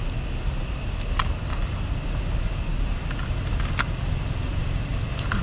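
Pieces of chopped ginger dropped by hand into a steel mixer-grinder jar, giving a few scattered light clicks over a steady low rumble.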